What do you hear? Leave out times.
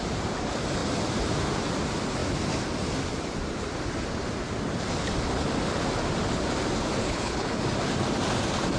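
Ocean swell breaking and washing over a rock shelf: a continuous rushing surf that swells and eases without a break.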